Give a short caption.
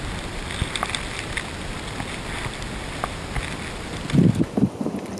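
A hooked pike thrashing and swirling at the water's surface beside the boat.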